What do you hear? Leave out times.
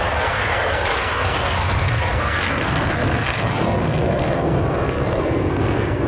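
F-16 fighter jet taking off and pulling up into a climb on afterburner.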